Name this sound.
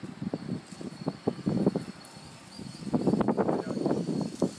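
dog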